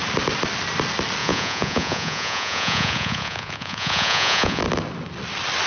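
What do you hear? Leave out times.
Fireworks crackling.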